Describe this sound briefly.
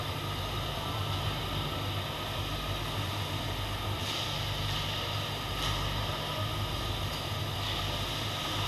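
Ice hockey rink during play: a steady low hum with a slow pulse under faint, indistinct rink noise.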